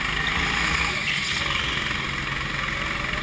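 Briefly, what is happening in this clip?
Go-kart engine running hard, heard from on board the kart.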